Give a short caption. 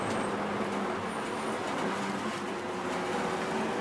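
BMW E36 race car's inline-six engine heard from inside the cabin, pulling hard and rising in pitch through the gears, dropping at each upshift.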